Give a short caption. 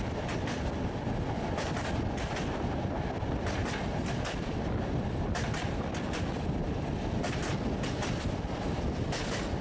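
Passenger train running along the track, heard from an open carriage window: a loud, steady rumble of wheels on rail, with many sharp clicks as the wheels cross rail joints.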